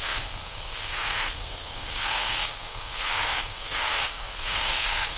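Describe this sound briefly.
Airbrush spraying paint, a loud hiss that comes and goes in short bursts.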